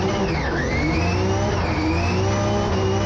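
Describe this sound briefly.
Drift car's engine heard from inside the cabin on a drift run, revving up hard and dropping back again about a dozen times as the throttle is worked through the corners, with the tyres sliding.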